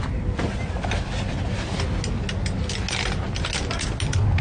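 Light clicks and clinks of tent poles and camping gear being handled while a tent is pitched. There are only a few at first, then they come thick and fast over the last two seconds.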